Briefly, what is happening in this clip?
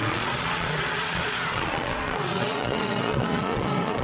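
Car doing donuts: tyres screeching continuously while the engine revs up in several rising sweeps.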